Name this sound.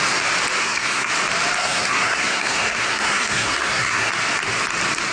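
applause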